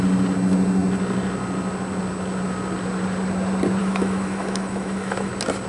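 A steady low electrical or mechanical hum over a faint hiss, with a few soft clicks.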